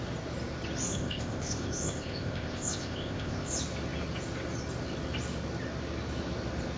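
Outdoor ambience: small birds chirping again and again with short, high, falling notes, over a steady low background rumble.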